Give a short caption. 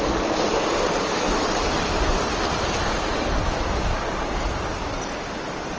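Ride-on miniature railway trains rolling past on the track, their steel wheels running on the rails.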